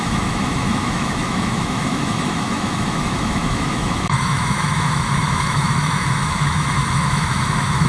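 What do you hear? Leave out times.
Rain falling on a beaver pond.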